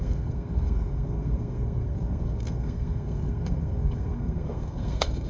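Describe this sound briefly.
Pea vines handled and pods picked off by hand.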